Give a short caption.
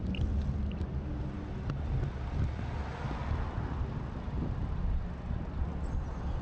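Wind rumbling on the microphone of a handlebar-mounted action camera as a bicycle rides along, with city traffic in the background.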